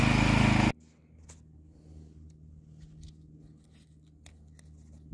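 Toro TimeCutter zero-turn riding mower's engine running steadily, cut off abruptly about a second in. Then faint ticks and crinkles of a vinyl decal being peeled from its backing paper.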